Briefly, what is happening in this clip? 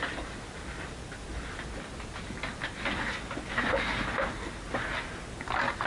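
Scattered light taps and rustles from handling craft supplies at a work table.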